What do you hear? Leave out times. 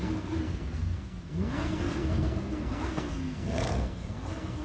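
Sports car engines revved over and over, each rev climbing in pitch, holding briefly and dropping back.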